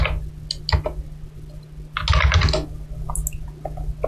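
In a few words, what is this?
computer keyboard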